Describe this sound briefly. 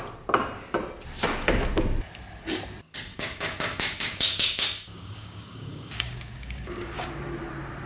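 Hand tools working a cracked wooden handle off an old mortise chisel held in a bench vise.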